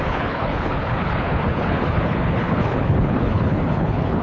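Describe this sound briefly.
Explosive demolition of two tall concrete chimneys.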